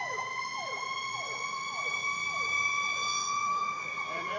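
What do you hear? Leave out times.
A heavy rescue fire truck's diesel engine running as it pulls out.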